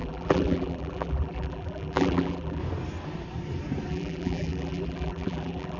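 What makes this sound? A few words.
firecracker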